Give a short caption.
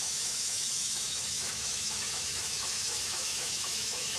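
Steam locomotive passing with a train.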